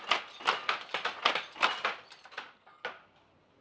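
Powerloom running, a regular clacking of just under three strokes a second that stops about two-thirds of the way in, with one more click just after.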